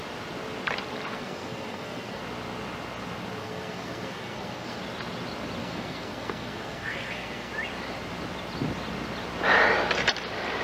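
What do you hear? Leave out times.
Outdoor ambience: rustling and wind noise.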